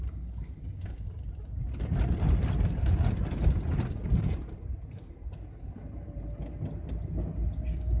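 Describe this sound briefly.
GAZelle van driving, heard from inside the cab.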